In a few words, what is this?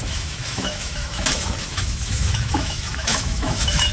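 knocks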